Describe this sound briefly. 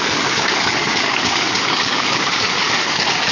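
A 12 hp single-cylinder diesel pump engine running steadily, belt-driving a centrifugal irrigation pump, with a heavy stream of water gushing and splashing from the pump's outlet pipe onto the ground.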